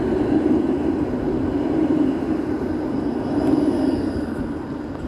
Sound effects > Vehicles
15tram intown
A tram is passing by in the city center of Tampere. Recorded on a Samsung phone.
city-center, public-transport, tram